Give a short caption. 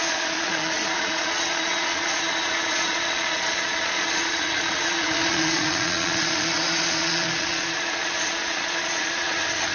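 Industrial overlock sewing machine running at high speed while closing a sock toe: a steady motor whir and hum.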